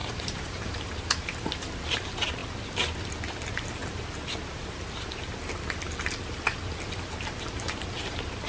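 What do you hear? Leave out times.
Several cats chewing and licking wet canned cat food: faint, irregular small wet clicks throughout.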